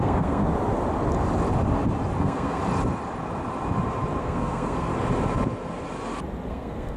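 Diesel multiple unit running past at a distance, its engine and wheels a steady rumble under heavy wind noise on the microphone, with a faint steady whine in the middle of the passage.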